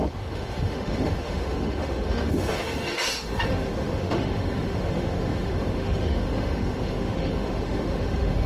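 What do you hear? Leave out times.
Locomotive easing up to a passenger car for coupling.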